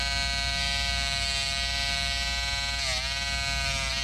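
Wahl Peanut electric clipper buzzing steadily as its blades are pressed against machine embroidery stitches to cut them out. Its pitch dips briefly twice in the second half as the blades catch in the thread.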